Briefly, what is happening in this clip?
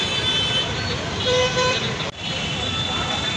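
Street traffic with car horns sounding several times in short steady blasts, over background voices of a crowd.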